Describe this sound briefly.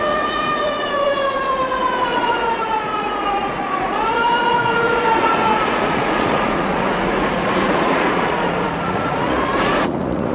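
Air-raid siren wailing in slow swells, its pitch rising and falling.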